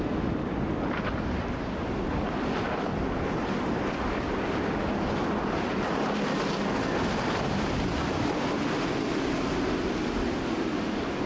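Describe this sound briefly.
Outboard-powered boats running through breaking waves: rushing surf and spray with wind buffeting the microphone.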